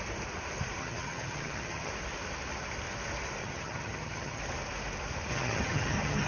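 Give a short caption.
Steady rush of running water in a seal pool.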